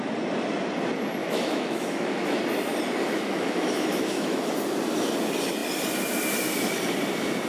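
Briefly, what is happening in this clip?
R142 subway train pulling into the station and braking to a stop.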